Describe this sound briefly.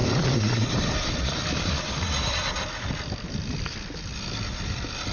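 Wind buffeting the microphone of a mountain bike descending a dirt trail, with the knobby tyres rolling over dirt and dry leaves.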